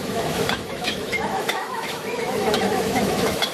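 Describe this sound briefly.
Shrimp sizzling in a steel wok over a gas flame, with a metal ladle scraping and clanking against the pan in repeated, irregular strikes as it is stir-fried.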